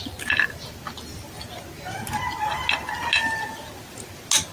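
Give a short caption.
Scattered sharp crunches of roasted in-shell peanuts being cracked and eaten.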